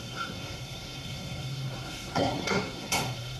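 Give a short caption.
Kitchen cookware handling: a pan, cooking utensils and plates knocking and clinking in scattered short bursts, over a low steady hum.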